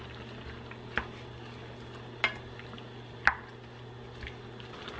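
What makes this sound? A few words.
cooking pot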